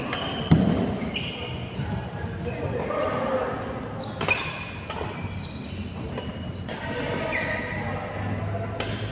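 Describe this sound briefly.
Background chatter of many voices in a large, echoing sports hall. Sharp knocks of badminton rackets hitting a shuttlecock come at irregular intervals, with two louder hits late on.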